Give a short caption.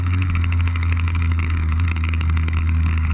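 Lambretta cut-down scooter's two-stroke RB20 engine running at speed.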